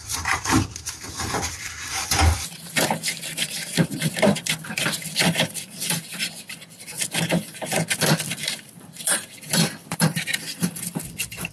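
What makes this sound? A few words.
nut driver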